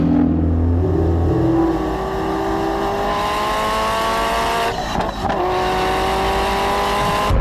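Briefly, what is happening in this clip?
Ferrari F40's twin-turbo V8 accelerating hard through the gears.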